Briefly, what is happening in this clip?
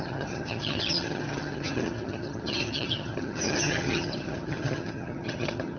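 Wings of house sparrows fluttering as they fly in and out, with many scattered short high chirps, over a steady low hum.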